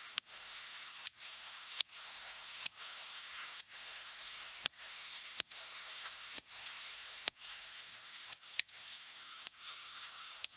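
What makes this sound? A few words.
air rifle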